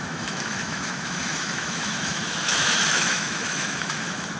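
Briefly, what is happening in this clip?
Steady rush of a river running high over rapids.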